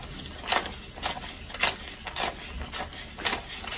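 US dollar bills being counted by hand, each note peeled off the stack with a short crisp paper flick, about two a second.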